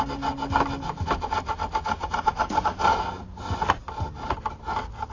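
Fret-end file rubbed along the edge of a guitar fretboard, rasping over the protruding ends of the fret wires in a quick run of scratchy clicks as it crosses each fret. The strokes thin out about halfway through. The fret ends are being levelled flush with the fretboard edge.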